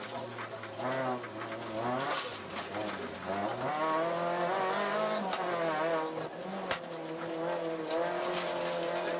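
Renault Clio Williams rally car's 2.0-litre four-cylinder engine heard from inside the cabin, driven hard on a stage. The revs drop early on, then climb again through gear changes and stay high, over a haze of tyre and road noise.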